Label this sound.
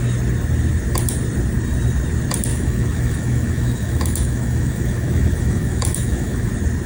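computer mouse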